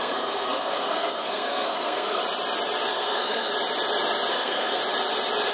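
Hair dryer running steadily, a continuous even rushing noise, used as white noise to soothe a newborn.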